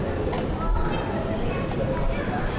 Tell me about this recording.
Late afternoon walk around old Evora Patéo de S. Miguel>> Templo>>P. Giraldo >> R.5 Outubo>> Sé